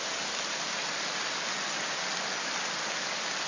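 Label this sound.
noise hiss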